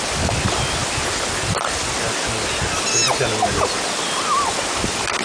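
Vultures and spotted hyenas feeding together on a carcass: short squealing calls in the middle, and sharp double clicks about one and a half seconds in and again, louder, near the end.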